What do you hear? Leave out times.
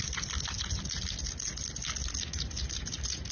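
Hedgehog chewing a mealworm: faint, rapid, irregular crunchy clicks.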